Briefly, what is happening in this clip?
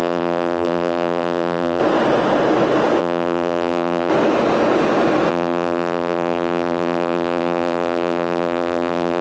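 Airliner cabin noise at cruise: the steady rumble of the jet engines and the airflow over the fuselage, heard from inside the cabin.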